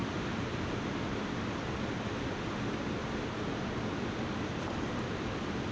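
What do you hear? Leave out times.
Steady rush of river water spilling over a low weir.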